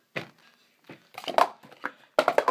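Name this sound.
stacking cups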